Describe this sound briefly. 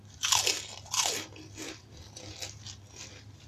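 Close-up eating sounds: chewing and crunching of crisp fried food and rice eaten by hand, as short crackles throughout.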